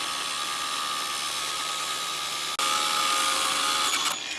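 Cordless Makita angle grinder cutting through a steel threaded bar: a steady high-pitched whine and grinding hiss. It breaks off briefly just before halfway, comes back louder, and eases near the end.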